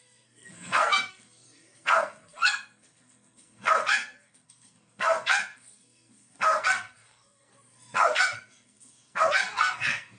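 Puppy barks repeating about once every second and a half, coming closer together near the end.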